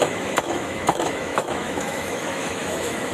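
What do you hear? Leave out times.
Street food market ambience.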